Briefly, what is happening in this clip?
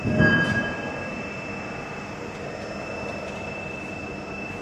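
Injection moulding machine running with a refrigerator-panel mould clamped in it.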